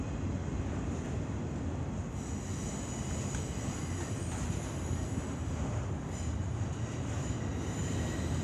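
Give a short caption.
CN freight train of autorack cars rolling past with a steady rumble of steel wheels on rail.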